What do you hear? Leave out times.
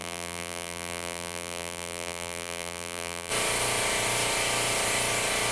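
Harbor Freight double-action suction-feed airbrush spraying with a steady hiss of air.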